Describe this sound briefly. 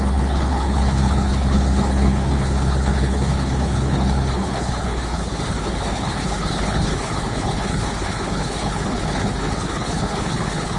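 Light aircraft's piston engine and propeller droning steadily in cruise, with rushing airflow.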